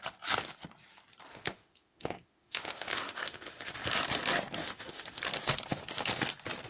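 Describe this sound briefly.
Brown paper mailer envelope being torn open and the plastic packaging inside crinkling as the contents are pulled out.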